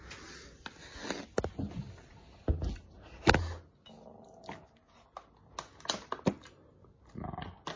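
Close-up eating noises: irregular wet clicks, smacks and chewing, mixed with knocks and thumps from a phone being handled and set down.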